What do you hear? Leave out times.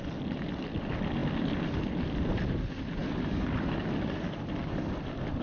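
Strong, cold wind buffeting the camera microphone: a steady, loud rumble of wind noise.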